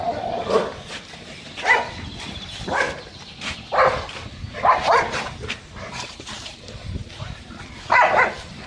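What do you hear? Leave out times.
Dogs barking.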